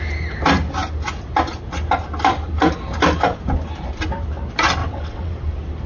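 A quick, irregular run of about a dozen sharp metallic clanks and clicks from a hand tool working against metal in a race car's engine bay as the engine, hanging from a hoist chain, is worked loose for removal. The clanks stop about four and a half seconds in, leaving a steady low hum.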